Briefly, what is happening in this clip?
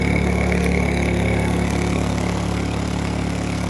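Honda EU2000i inverter generator running on propane.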